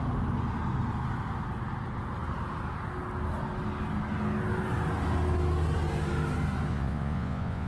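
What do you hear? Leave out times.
Road traffic: cars passing one after another on an open road, tyre and engine noise swelling and fading several times.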